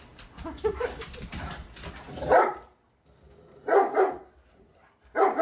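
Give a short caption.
Dogs barking repeatedly in play.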